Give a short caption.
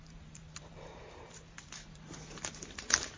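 Bear cub's claws scratching and clicking on tree bark as it climbs, faint and scattered.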